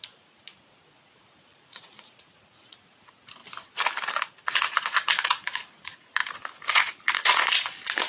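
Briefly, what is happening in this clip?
Kinder Joy plastic egg capsules being opened by hand: foil seals and plastic wrappers crinkle and tear, with a few sharp plastic clicks.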